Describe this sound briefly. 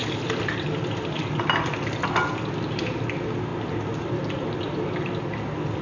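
Sweet potato slices frying in hot oil in a pan, a steady sizzle.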